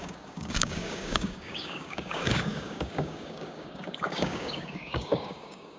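Knocks and clatter on a plastic kayak as a caught smallmouth bass is handled over the side, then a splash about halfway through as the fish drops back into the water.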